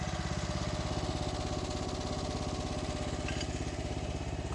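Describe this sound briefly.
Small petrol engine of a portable Belle power unit running steadily at constant speed.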